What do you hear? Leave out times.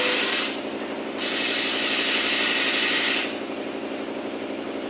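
Powder pouring from a Rotary Scalpel metering feeder's spout into a plastic cup, filling it by weight.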